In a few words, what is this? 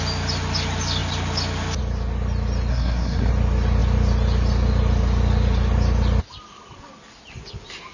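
bird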